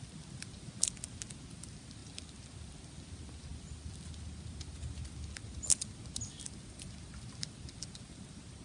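Squirrel eating birdseed close to the microphone: quick small clicks and crunches of seeds being husked and chewed, with two sharper cracks, one near the start and one past the middle, over a low rumble.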